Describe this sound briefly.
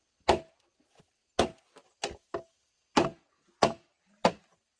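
Machete chopping into a green bamboo pole.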